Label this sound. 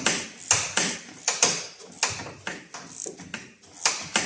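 ratchet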